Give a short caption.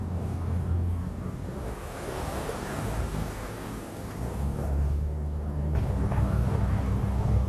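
A motorboat's engine running, with water rushing along the hull and wake.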